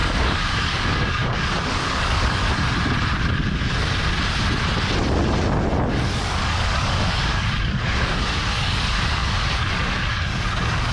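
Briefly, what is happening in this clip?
Steady rush of wind over an action camera's microphone while skiing downhill at about 40–45 km/h, with the skis hissing over groomed snow and a faint steady whistle.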